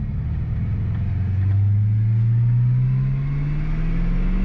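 Holden VY Commodore SS's V8 engine pulling hard in gear, heard from inside the cabin with the windows up, its note rising steadily throughout. A single click comes at the very start.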